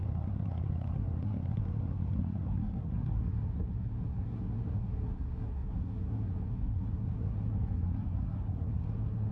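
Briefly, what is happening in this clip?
Harley-Davidson Breakout's V-twin engine running under way at steady revs.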